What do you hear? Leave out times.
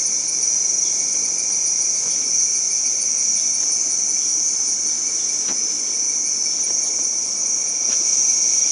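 Dense rainforest insect chorus: a steady, shrill, high-pitched drone of many insects.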